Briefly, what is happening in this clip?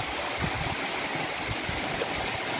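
Heavy rain falling steadily, with runoff pouring off a roof edge and splashing onto the ground.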